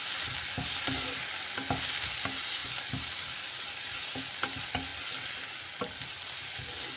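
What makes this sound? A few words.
frying food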